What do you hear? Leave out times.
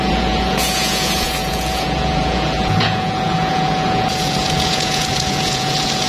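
Stick (MMA) welding arc crackling steadily as a coated electrode is run on steel plate, from a Stahlwerk InMIG-6LV inverter welder. A steady tone sits underneath.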